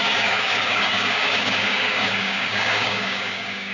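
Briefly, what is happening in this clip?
Hot water poured a little at a time into molten caramelized sugar in a kadai, hissing and sizzling hard the moment it hits.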